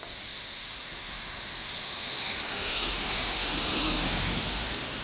Sound effects > Vehicles
tampere bus20
bus, transportation, vehicle